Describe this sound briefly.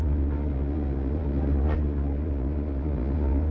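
Hydraulic excavator's diesel engine running steadily under working load as the bucket scrapes and levels dirt, with a few short knocks.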